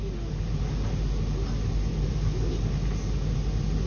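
Steady low rumble and hum inside a stationary E2-class tram, from its onboard machinery running while it stands.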